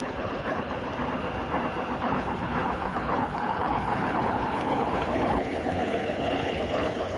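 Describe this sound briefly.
7mm-scale model trains running on the layout's track: a steady running noise of wheels on rail and model motors.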